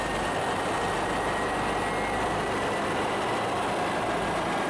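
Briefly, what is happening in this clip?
Helicopter turbine engine and rotor running steadily, heard from inside the cabin: a loud, even rush with a thin, steady high whine over it.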